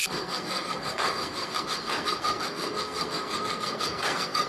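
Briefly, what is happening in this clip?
A small hand file worked back and forth in a drilled hole in a metal piece clamped in a vise, making faint, quick, even rasping strokes with a few harder ones standing out.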